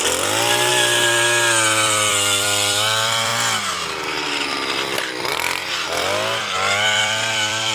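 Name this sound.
earth auger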